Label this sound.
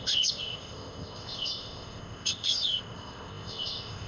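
songbird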